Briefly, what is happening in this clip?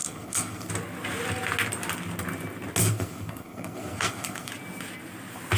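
Faceted beads of a beaded bag clicking against each other as the beadwork is handled and stitched: a string of sharp, light clicks.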